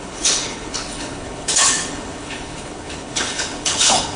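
A few sharp clicks and taps of a kitchen utensil knocked against a plastic mixing bowl, scraping off sticky cake batter: single taps spaced out, then a quick run of taps near the end.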